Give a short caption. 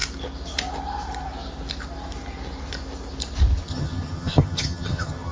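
A toddler biting into and chewing a soft white-bread sandwich: irregular small mouth clicks and smacks, a few louder ones scattered through.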